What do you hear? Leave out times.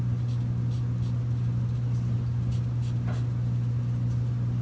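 A wooden pencil on paper making short, irregular scratches and taps as it marks small dashes and dots, over a steady low hum.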